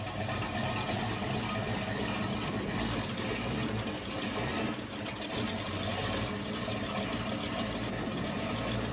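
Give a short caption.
1968 Dodge Dart GTS's V8 engine running through its dual exhaust, idling and moving at low speed with steady engine note.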